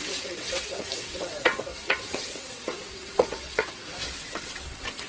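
Food sizzling in an aluminium saucepan as a wooden stick stirs it, knocking against the pot several times.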